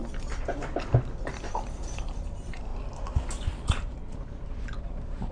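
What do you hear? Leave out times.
A man chewing a mouthful of egg-coated paratha flatbread, with irregular mouth clicks and smacks.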